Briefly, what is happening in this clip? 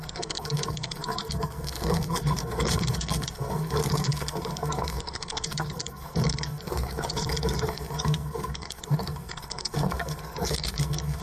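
Water splashing and rushing along an outrigger racing canoe's hull as the crew paddles hard, over a steady low rumble, with irregular sharp knocks.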